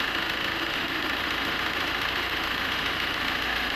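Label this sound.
car engine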